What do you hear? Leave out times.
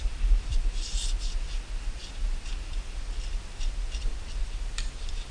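Handling of a telescopic landing-net pole.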